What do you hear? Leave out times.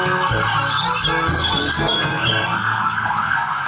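Ambulance siren in a fast yelp.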